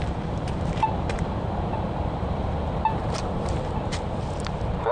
Muhlenberg College Hillel, West Chew Street, Allentown, PA, USA - Walking through snow on Chew Street
A peaceful walk through the snow late at night. The streets are quiet and the only sound to be heard is the crunching of the snow and the automated crossing guard warning pedestrians of the traffic.